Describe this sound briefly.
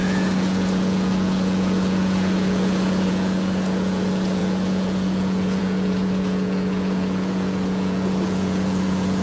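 Steady hum of the small electric motor of a cardboard RC toy tractor driving, holding one even pitch.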